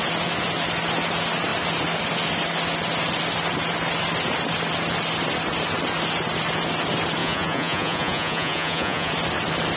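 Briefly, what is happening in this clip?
Tow boat's engine running steadily under way, a constant low hum under the rush and splash of water churning in the wake.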